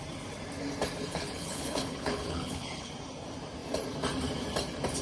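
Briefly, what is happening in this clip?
Passenger coaches rolling past, their wheels clacking over rail joints.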